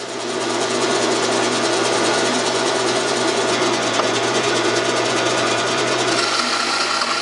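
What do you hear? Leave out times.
1948 Delta band saw, driven by a 1 HP Dayton motor, running with a 3/4-inch 3 TPI Timberwolf blade cutting through wood: a steady motor hum under the rasping of the blade in the cut.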